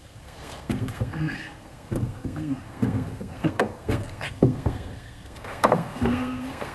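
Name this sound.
human voice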